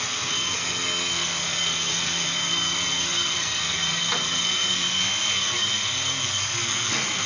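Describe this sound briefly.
Hand-held hot-air plastic welding gun running, its blower giving a steady whirring hiss with a thin high whine as hot air melts plastic filler rod into the bumper crack.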